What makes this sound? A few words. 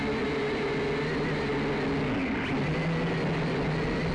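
drone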